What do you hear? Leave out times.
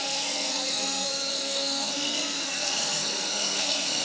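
Small electric remote-controlled helicopter's motors and rotor blades running, a steady high-pitched whine.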